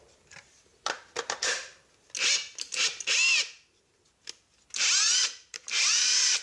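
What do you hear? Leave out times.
Cheap AliExpress cordless impact driver run free in a dozen or so short trigger pulls, the motor whine rising and falling in pitch with each pull.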